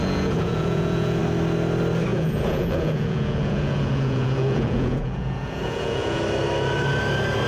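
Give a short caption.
KTM X-Bow GT4 race car's turbocharged four-cylinder engine running hard under load, heard from inside the cockpit.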